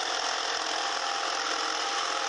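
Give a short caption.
Electric jigsaw starting up abruptly and cutting steadily through a wooden board, its reciprocating blade making a loud, even buzz. It is an interior cut, started from a drilled hole in one corner of the cutout.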